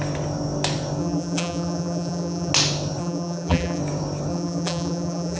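Fresh flat green beans snapped by hand, about six sharp crisp snaps roughly a second apart, the loudest about two and a half seconds in, over a faint steady hum.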